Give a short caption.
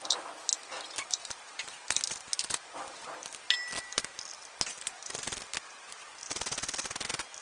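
Hand tools clicking and clinking against metal as bolts are worked loose on a motorcycle engine's water pump.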